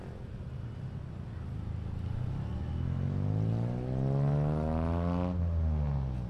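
Road traffic passing close by, with one vehicle's engine passing right alongside: its pitch climbs for a few seconds and then drops as it goes past. A single sharp click comes near the end.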